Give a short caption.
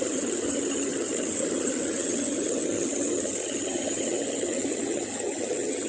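Mountain waterfall and stream rushing steadily over rocks, with a steady high-pitched hiss above it.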